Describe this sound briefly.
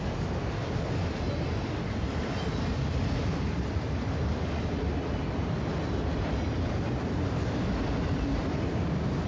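Freight train rolling past: a steady rumble of steel wheels on rail with the clickety-clack of wheels passing over rail joints.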